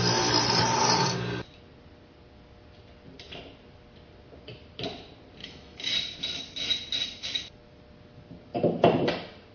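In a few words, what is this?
bench grinder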